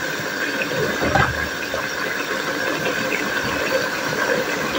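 Tomato and vegetable sauce simmering in a nonstick pan: a soft, steady bubbling hiss.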